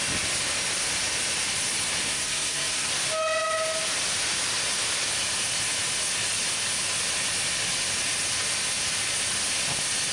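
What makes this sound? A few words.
steam whistle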